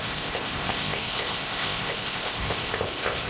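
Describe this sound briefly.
Manganji peppers, eggplant and crumbled hamburger sizzling in a frying pan as they are stir-fried with a wooden spatula.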